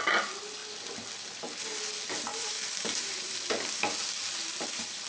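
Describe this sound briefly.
Spices (shallots, garlic, lemongrass, bay leaves and galangal) sizzling in hot oil in a nonstick frying pan, stirred with a wooden spatula that scrapes and taps against the pan. The aromatics are being sautéed until fragrant.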